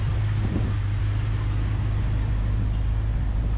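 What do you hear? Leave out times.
Steady low rumble of a car cruising at parkway speed: tyre and engine noise heard from inside the cabin. Other traffic swells past a couple of times.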